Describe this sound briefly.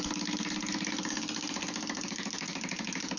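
Prize wheel spinning fast, clicking rapidly and steadily the whole time.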